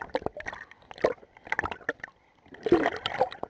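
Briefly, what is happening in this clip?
Pool water splashing and bubbling, heard by a camera underwater.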